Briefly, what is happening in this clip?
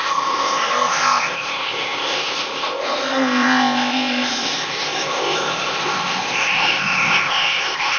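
Several gas-powered 1/5-scale Baja RC buggies with small two-stroke engines buzzing around the track. Their pitch keeps rising and falling as they accelerate out of corners, brake and pass, with several engines overlapping.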